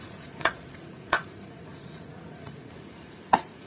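Hand mixing mashed boiled potato and cornflour in a stainless steel bowl, with a few sharp clinks as the hand knocks against the bowl, the loudest about three and a half seconds in.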